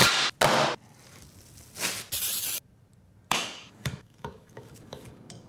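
Metal sheet tray knocked twice as it is lifted, then a burst of rustling, and a sharp knock with a short ringing tail followed by a few light clicks of kitchen handling.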